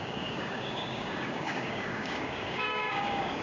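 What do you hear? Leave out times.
Twin ALCO WDM 3A diesel locomotives, each with a 16-cylinder ALCO 251 engine, running under power as they approach with a steady, distant rumble.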